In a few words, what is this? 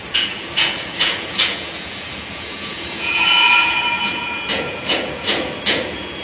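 worksite noise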